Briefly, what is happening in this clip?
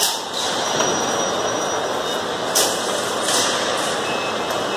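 Steady din of a busy wholesale market hall with trucks and forklifts working, a dense even noise with no single voice standing out.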